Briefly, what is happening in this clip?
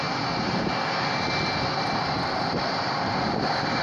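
Rockwell B-1B Lancer's four General Electric F101 turbofan engines running as the bomber taxis.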